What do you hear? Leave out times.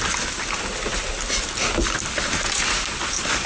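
A small dog gnawing on a chew: scattered clicks and crunches of its teeth.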